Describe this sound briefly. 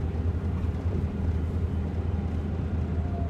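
Inside an Iveco Urbanway 18 Hybrid articulated bus under way: a steady low drivetrain rumble, with a faint whine that rises and falls in pitch as the bus speeds up and slows. A few short knocks and two brief spells of hiss come through the cabin.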